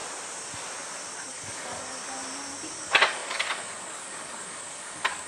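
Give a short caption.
Outdoor enclosure ambience.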